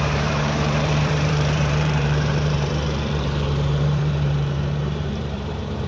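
Diesel engine of a heavy construction machine running steadily close by, holding an even pitch.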